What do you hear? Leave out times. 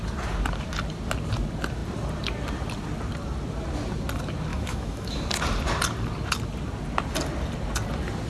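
Close-up chewing of fried catfish and rice, with frequent short, sharp crunches and mouth clicks, over a low steady hum.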